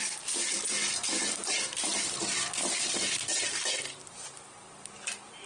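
A steel spoon scrapes and clinks against an aluminium kadai, stirring dried red chillies, bay leaves, curry leaves and other whole spices frying in hot oil. The stirring stops about four seconds in and the sound drops away.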